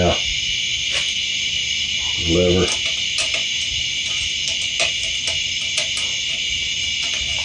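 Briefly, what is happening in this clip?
Scattered light metallic clicks and knocks from the parts of a Marlin 1894C lever-action rifle being handled and fitted back together.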